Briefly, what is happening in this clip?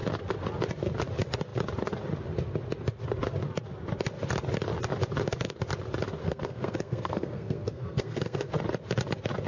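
Aerial fireworks shells bursting in a rapid-fire barrage. Sharp cracks follow one another with no break, over a constant low rumble of overlapping booms.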